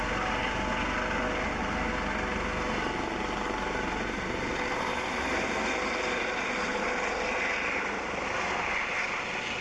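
Eurocopter AS365 N3 Dauphin helicopter lifting off and flying forward: a steady whine from its twin turbine engines and Fenestron ducted tail rotor over main-rotor noise. The low rumble thins about halfway through while the higher whine carries on.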